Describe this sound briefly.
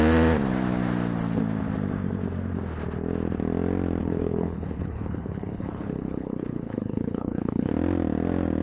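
Pit bike engine under a riding load, revving up and easing off again and again, its pitch climbing and dropping back several times, with rattling from the bike over rough ground.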